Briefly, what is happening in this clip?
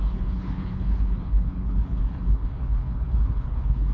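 Vehicle engine idling steadily with a low rumble.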